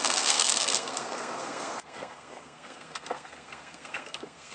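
Close rustling and crinkling handling noise for nearly three seconds, then an abrupt cut to a much quieter background with scattered light clicks and knocks.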